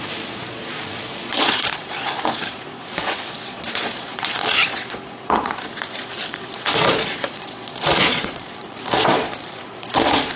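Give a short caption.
Chef's knife chopping fresh coriander on a plastic cutting board.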